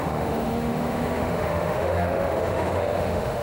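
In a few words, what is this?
road traffic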